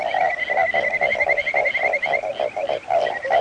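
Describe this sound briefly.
Frog chorus: a dense, steady pulsing sound.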